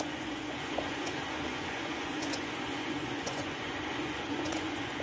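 A pot of water at the boil, bubbling steadily while wontons are dropped in, with a steady low hum underneath and a few faint ticks.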